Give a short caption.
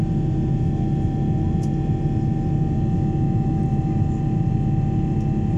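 Steady noise of an airliner's jet engines heard inside the cabin at a window seat beside the engine: a low hum with a steady whining tone over it.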